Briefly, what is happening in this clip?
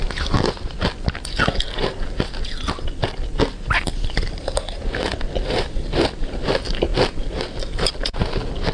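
Shaved ice dusted with matcha and milk powder being bitten and chewed: a dense, irregular run of sharp, crackly crunches.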